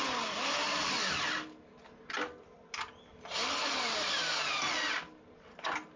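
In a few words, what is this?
power drill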